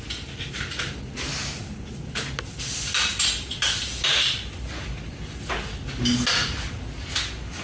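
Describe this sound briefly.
Scattered clicks, knocks and light rattles from handling a moisture meter's extension pole and its accessories.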